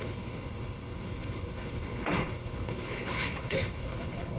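Two sharp metallic clicks about a second and a half apart from a lever-type valve spring compressor and valve spring retainer on a Subaru EJ25 aluminium cylinder head, as a valve is being installed.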